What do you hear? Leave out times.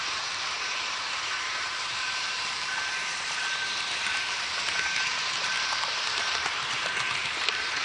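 Steady rolling hiss of an HO-scale model coal train's wheels on the rails, heard from a camera riding on the train, with a faint high whine that comes and goes.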